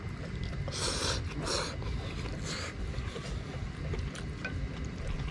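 A person slurping noodles: three short, hissy slurps between about one and three seconds in, over a steady low rumble.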